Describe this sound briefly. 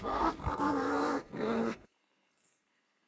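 Dog panting fast and rhythmically over a steady low hum.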